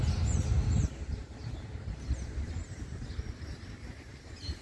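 A motor vehicle's engine passing close by, loud for the first second and then cutting away to a quieter street hum. Small birds chirp several times with short falling notes.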